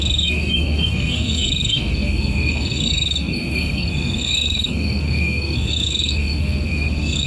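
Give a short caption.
Outdoor nature ambience.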